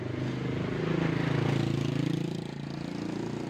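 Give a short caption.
A motorcycle engine passing close by.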